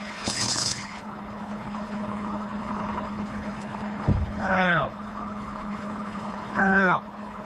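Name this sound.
welder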